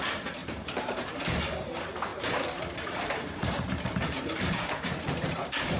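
Table-football play: a rapid, irregular series of sharp knocks and clacks as the ball is struck by the figures and the rods bang against the table, over a steady background din.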